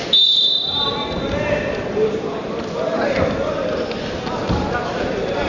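Referee's whistle blown once, a steady shrill note about a second long, signalling the start of wrestling. It is followed by a murmur of voices in a large hall, with a few dull thumps.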